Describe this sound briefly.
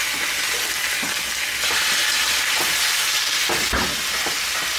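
Pork frying in a stainless steel pan on a gas stove.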